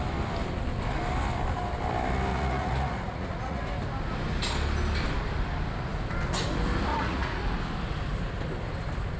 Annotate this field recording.
Street after work, Sony PCM D50 + Soundman OKM II